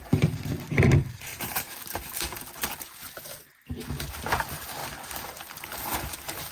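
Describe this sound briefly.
Bubble wrap and plastic packaging crinkling and crackling as it is cut and pulled apart by hand, with scattered small clicks.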